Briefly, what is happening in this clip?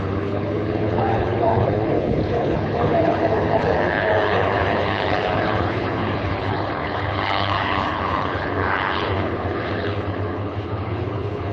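Kart-cross karts with Citroën 2CV 602 cc air-cooled flat-twin engines racing on a dirt track, their engines revving up and down through the gears and corners.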